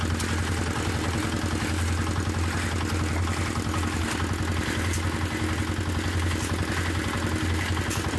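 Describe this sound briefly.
A small engine running steadily at idle, with scattered light knocks and clatter over it.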